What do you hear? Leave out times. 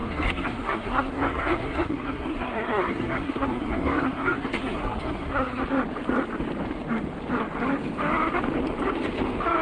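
Mountain bike on the move down a trail.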